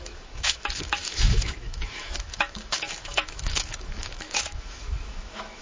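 Irregular clinks, knocks and crunches of cooking work with metal utensils and vessels, some with a brief metallic ring, over a low rumble.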